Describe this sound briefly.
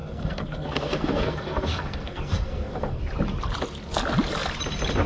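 Wind rumble and water noise aboard a fishing boat, with scattered small clicks and knocks as a spinning rod and reel are worked and reeled in.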